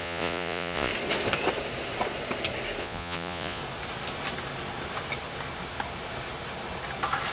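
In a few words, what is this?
handling noise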